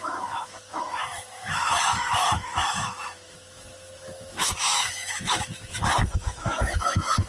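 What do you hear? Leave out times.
Car floor carpet being cleaned: a vacuum hose nozzle rasps and knocks irregularly against the pile.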